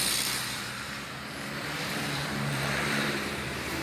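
Road traffic: a motor vehicle's engine running as it passes along the road, with a steady hum that swells and shifts in pitch midway.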